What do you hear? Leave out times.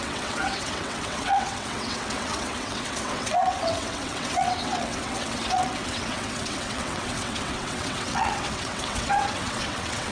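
Steady rain falling on a garden, an even hiss.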